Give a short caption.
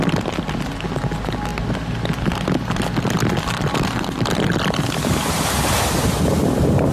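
Typhoon storm noise: strong wind buffeting the microphone over churning, rushing water.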